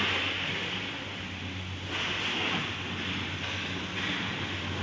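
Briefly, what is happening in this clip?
High-pressure water jet from a car-wash hose hissing as it sprays a car's body and underside, swelling and easing as the spray is moved around, over a steady low hum.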